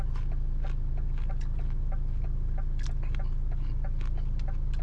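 A vehicle engine idling with a steady low hum and a light regular tick about three times a second. Short irregular clicks of eating and handling food come through over it.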